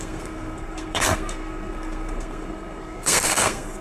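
Stick-welding arc in two short bursts, a brief one about a second in and a longer one near the end: tack welds joining a roller chain to a steel bar.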